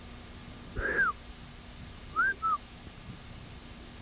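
A sled dog whining: one short rise-and-fall whine about a second in, then two shorter ones in quick succession a little past halfway.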